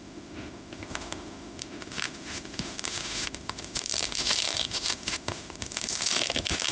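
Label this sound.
paper wrapper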